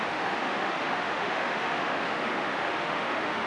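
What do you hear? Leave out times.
Steady, unbroken rush of a waterfall, falling water with no change in level.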